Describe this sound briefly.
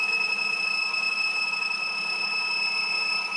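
Metal lathe running while its cutting tool cuts a spinning steel plate.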